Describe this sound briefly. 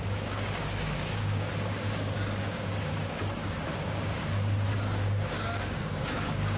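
Towboat's engines running at low speed with a steady hum, and water washing along the hulls.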